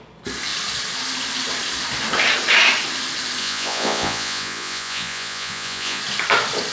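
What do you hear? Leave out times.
Tap water running into a bathroom sink, with a few knocks of a shoe and objects against the sink.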